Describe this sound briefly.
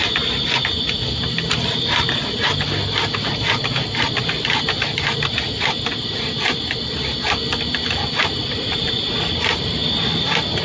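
A steady high-pitched insect drone.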